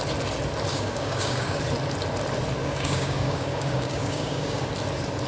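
Silicone spatula stirring sugar-coated young coconut strips in syrup in a nonstick pan: soft wet sliding and squelching strokes, a few a little louder, over a steady low hum.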